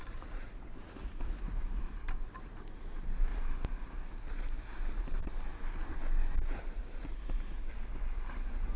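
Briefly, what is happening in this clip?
Wind buffeting the microphone while skiing downhill, a loud steady rumble, with the hiss and scrape of skis on packed snow that swells several times as the skis turn.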